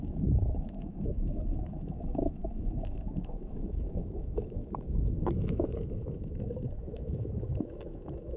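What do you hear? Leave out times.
Muffled underwater rumble of water moving around an action camera's waterproof housing as it is swept along on a selfie stick, with a few faint clicks.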